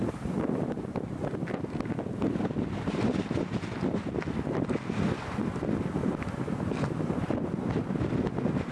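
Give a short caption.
Strong wind buffeting the microphone in irregular gusts, a continuous rough rumbling noise.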